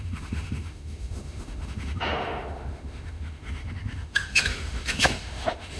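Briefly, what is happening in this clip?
Microfiber towel rubbing polish into an alloy wheel by hand: faint scrubbing and swishing.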